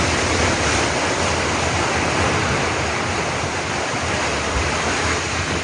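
Multi-storey apartment building collapsing in an earthquake: a steady, loud rush of noise from the falling rubble and the billowing dust cloud, without distinct crashes.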